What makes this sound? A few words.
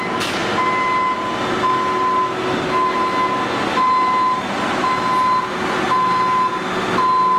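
back-up alarm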